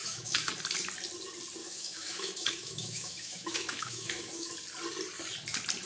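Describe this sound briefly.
Water running from a tap into a sink, with repeated splashing as cleanser foam is rinsed off a face by hand.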